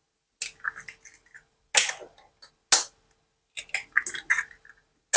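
Eggs being cracked with a knife over a glass bowl: sharp taps of the blade on the shells about once a second, each followed by a light crackle of breaking shell. A louder, longer rustling clatter near the end.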